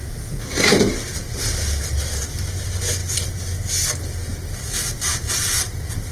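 Paper towel rubbing and wiping over cardboard rocket body tubes, a run of soft, scratchy rustles, wiping off excess spray accelerator around freshly set CA glue. A brief louder rustle comes about half a second in.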